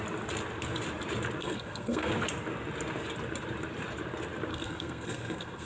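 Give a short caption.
Wooden spatula stirring chicken and mushrooms in a creamy sauce in a nonstick frying pan, with several short scrapes and knocks against the pan.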